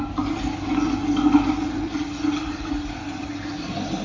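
Tap water running and splashing into a bathroom sink, with a steady low hum in the flow.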